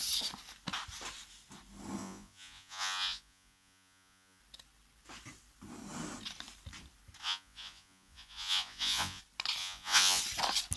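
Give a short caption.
Pages of a hardcover picture book being opened and turned by hand: irregular paper rustles and scrapes in several bursts, with a few soft handling thumps.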